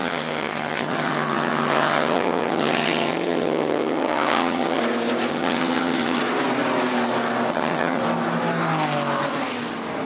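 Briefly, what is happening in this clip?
Racing cars' engines as several cars pass one after another, the pitch falling as each goes by and rising again as they rev and accelerate away.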